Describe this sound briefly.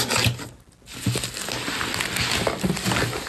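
Toy packaging being torn open and handled: quiet, irregular tearing and crinkling with scattered sharp clicks, coming in short bursts with brief pauses.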